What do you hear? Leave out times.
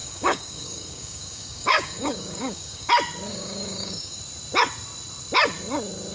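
Puppies barking in short, sharp yaps that come irregularly and often in quick clusters. Between the yaps come softer, longer whining cries that rise and fall in pitch.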